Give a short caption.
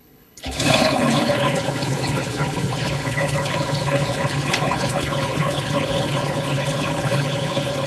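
Water-powered backup sump pump running on mains water pressure.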